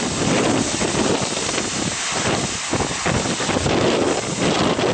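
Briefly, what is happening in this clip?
Strong gusting wind buffeting the microphone over the rush of storm waves breaking on a harbour breakwater and water cascading down its wall, the noise dipping briefly a few times.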